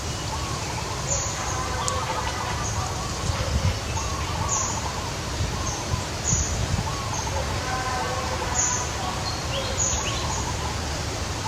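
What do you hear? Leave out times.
Birds chirping in the background.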